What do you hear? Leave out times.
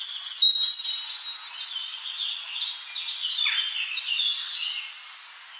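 Songbirds singing.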